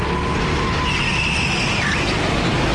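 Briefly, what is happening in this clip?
Go-kart engine heard from on board during a race. Its pitch climbs and drops over and over as the kart speeds up and slows through the corners.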